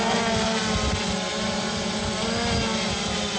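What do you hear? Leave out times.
Quadcopter drone hovering close overhead: the steady buzzing whine of its propellers, several tones together, the pitch wavering slightly as it holds position.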